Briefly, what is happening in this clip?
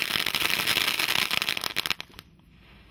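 Ground fountain firework 'The Scrambler' spraying sparks.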